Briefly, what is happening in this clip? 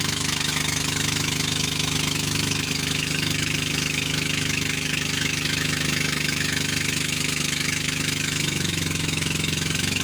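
Engine of a motorized outrigger boat running at a steady, even speed, with a rush of water along the hull and outrigger float.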